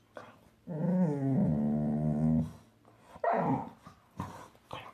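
A five-month-old Boxador puppy (Boxer–Labrador mix) gives a drawn-out growl at her new toy pig. About three and a half seconds in she gives one loud bark, then two short, quieter yaps.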